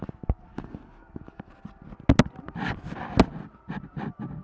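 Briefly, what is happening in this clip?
Handling noise on the recording device's microphone.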